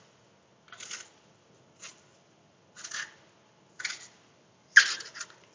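Hand vegetable peeler scraping the skin off an apple in short strokes, about one a second, with the loudest stroke near the end.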